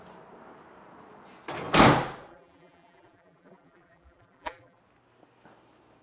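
Interior room door being handled as it is opened: one loud, brief rushing thump a little over one and a half seconds in, then a single sharp click about four and a half seconds in.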